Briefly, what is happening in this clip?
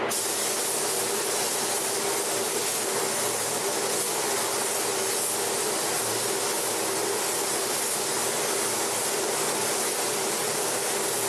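Paint spray gun hissing in long passes. The hiss cuts out briefly several times as the trigger is let off.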